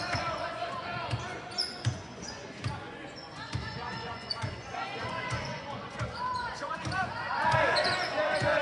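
Basketball bouncing on a hardwood court during play, with sneakers squeaking, loudest and most frequent in the last few seconds, over voices from the players and spectators.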